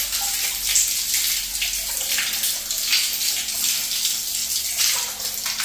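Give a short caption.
Water gushing steadily from an open wall pipe outlet and splashing onto a tiled floor, a continuous rush. The old galvanised iron supply line is being flushed after acid cleaning of its rust blockage.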